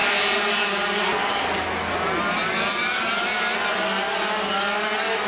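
A pack of 250cc two-stroke Grand Prix racing motorcycles running at high revs as they pass on the circuit. Several engine notes overlap, their pitch rising and falling as the bikes go by and shift gear.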